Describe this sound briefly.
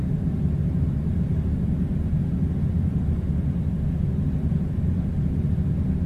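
Air conditioner running: a steady low rumble with a faint hum over it.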